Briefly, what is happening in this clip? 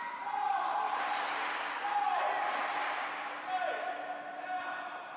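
Basketballs bouncing on a hardwood gym floor, with many kids' voices echoing through the hall.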